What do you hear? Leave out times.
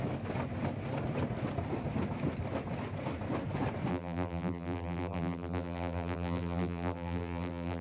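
Primary jaw crusher running and crushing rock: a steady mechanical rumble under a dense, continuous crunching and clatter of breaking stone.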